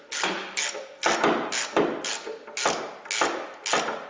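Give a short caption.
Hand ratchet on a long socket extension cranking exhaust studs into the manifold: a few scattered clicks.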